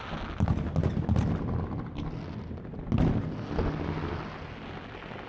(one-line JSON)
{"title": "Brest - Feu d'artifice 14 juillet 2014", "date": "2014-06-14 00:01:00", "latitude": "48.38", "longitude": "-4.48", "altitude": "8", "timezone": "Europe/Paris"}